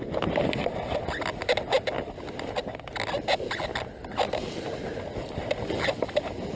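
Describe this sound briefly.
Tall grass rustling and crackling against the camera and microphone as the angler moves and crouches in it, an irregular run of scratchy clicks with louder bursts now and then.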